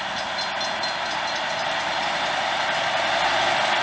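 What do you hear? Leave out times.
Diesel switcher locomotive pulling a passenger car on the approach, its engine and wheels growing steadily louder as it draws near.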